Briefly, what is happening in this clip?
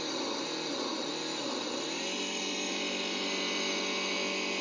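An RC crawler's onboard sound module playing a simulated truck engine, its pitch rising and falling with the throttle as the crawler works through mud.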